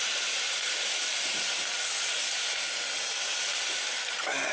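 Portable gas canister stove burner hissing steadily under a pot of soup. A short voice-like sound cuts in near the end.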